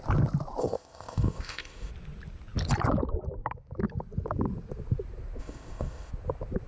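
Splashing and churning water as a person plunges into a shallow creek, with the loudest splash about two and a half seconds in. Then the muffled underwater sound of the submerged microphone: a low rumble with scattered small clicks.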